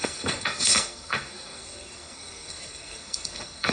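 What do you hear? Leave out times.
A handheld lighter being flicked.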